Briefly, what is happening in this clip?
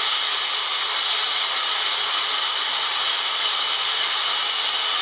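Large vertical band saw ripping a log lengthwise: a loud, steady high hiss of the blade cutting through the wood, with a constant high whine from the running saw.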